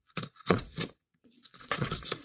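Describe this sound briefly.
Kitchen knife slicing green bell peppers on a plastic cutting board.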